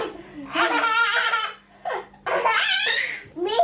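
Toddler belly-laughing in high-pitched bursts, two of them about a second long, with shorter laughs at the start and near the end.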